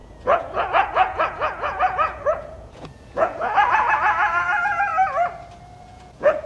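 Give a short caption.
Coyotes calling.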